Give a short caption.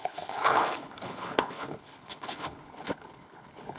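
Pages of a spiral-bound colouring book being turned and pressed flat by hand.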